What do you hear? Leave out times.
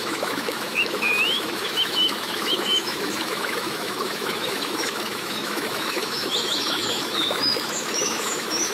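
A stream running steadily, with small birds chirping now and then.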